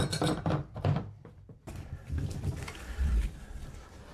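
Metal clinking and clanking as a steel C-frame bushing press tool is set onto a power steering rack housing, a quick run of clinks in the first couple of seconds. Softer scraping and handling noise follows, with one sharp click near the end.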